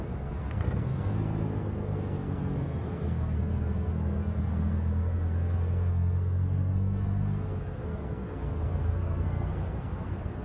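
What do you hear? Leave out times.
Road traffic: car engines running in slow street traffic, a steady mix of engine hum and road noise.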